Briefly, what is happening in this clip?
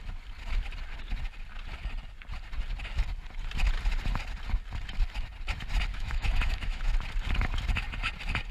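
Downhill mountain bike riding fast over a dusty dirt trail: continuous tyre noise and rattling of the bike over the bumps, with heavy wind rumble on the microphone.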